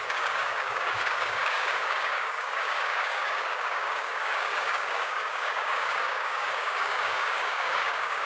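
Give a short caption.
Steady rushing wind and road noise from a vehicle driving along a road at speed.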